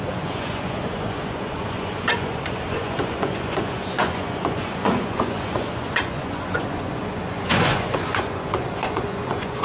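Chinese cleaver chopping roast meat on a thick round wooden chopping block: a run of irregular sharp chops starting about one and a half seconds in, with the heaviest blow about seven and a half seconds in.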